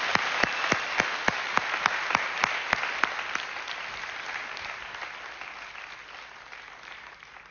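Studio audience applauding, with sharp single claps about three a second standing out over the general clapping. The applause dies away gradually and is nearly gone by the end.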